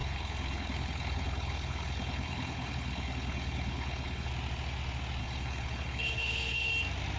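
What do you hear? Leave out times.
Swaraj tractor's diesel engine running under load as it pushes soil.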